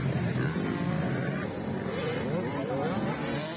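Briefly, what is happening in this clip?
Several motocross bikes' engines revving on the dirt track, their pitches overlapping and repeatedly rising and falling as riders open and close the throttle.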